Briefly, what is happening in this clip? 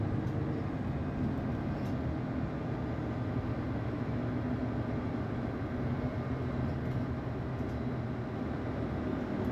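Cabin sound of a Mercedes-Benz articulated city bus on the move.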